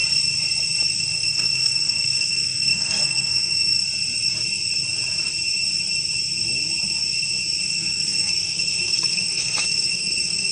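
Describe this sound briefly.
Steady, high-pitched drone of insects calling without a break.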